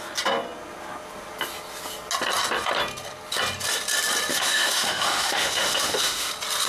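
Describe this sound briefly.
Twist drill in a BF45 milling machine cutting through metal plate: metal chips clinking and clattering in irregular bursts over a faint steady spindle hum.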